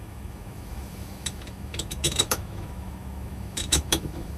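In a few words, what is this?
metal hardware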